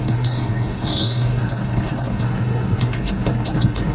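Computer keyboard keys clicking as a word is typed: a few scattered clicks, then a quicker, irregular run of keystrokes in the last second and a half.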